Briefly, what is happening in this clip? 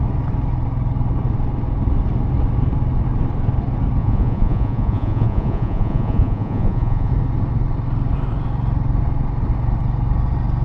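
Royal Enfield Himalayan's single-cylinder engine running steadily while the motorcycle is ridden along at low speed, heard from the rider's position.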